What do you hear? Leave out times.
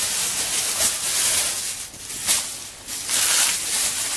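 A long-haired dachshund sniffing and nosing into a potted primula polyanthus.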